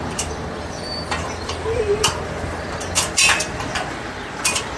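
Sharp metallic clicks and knocks from an aluminium folding ladder as a giant schnauzer shifts its paws and claws on the rungs, a handful spread over several seconds, the loudest about three seconds in.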